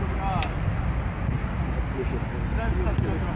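Outdoor football match from the sideline: faint distant shouting of players over steady background noise, with two sharp thuds of the ball being kicked, about a second and a half apart.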